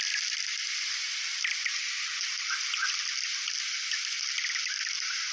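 Space radio-wave recording played as sound: a steady hiss full of sharp clicks, crackles and short chirps, a few louder, that resembles a rainforest's insect and bird chorus.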